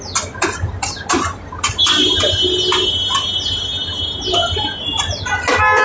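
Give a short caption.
Metal spatula chopping and scraping on the steel freezing pan of a rolled-ice-cream machine.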